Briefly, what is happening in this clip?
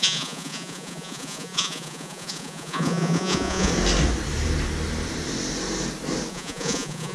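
Light clicks and taps of small hardware as hands adjust the roller-wheel nuts on a Creality CR-10 3D printer's bed carriage.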